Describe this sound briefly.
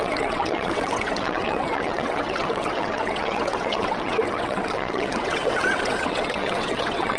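Steady rush of a waterfall's falling water.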